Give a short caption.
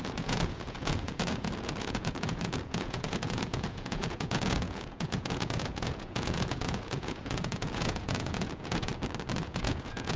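Fireworks display at close range: a continuous barrage of rapid, overlapping shell bursts and crackle over deep booms.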